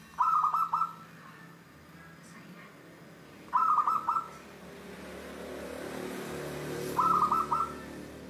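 Zebra dove (perkutut) cooing: three short phrases, each a quick run of four or five clipped notes, spaced about three seconds apart.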